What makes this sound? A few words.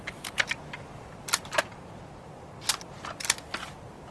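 rifle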